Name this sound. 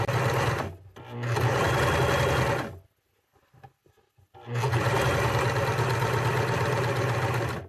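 sewing machine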